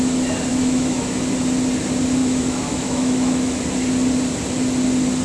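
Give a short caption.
Siemens S200 light-rail car standing still, heard from inside: a steady electrical hum from its onboard equipment.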